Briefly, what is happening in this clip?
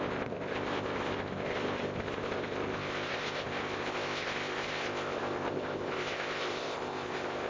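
Steady rushing wind noise on the microphone of a skier's camera during a fast run, mixed with the hiss of skis sliding over groomed snow.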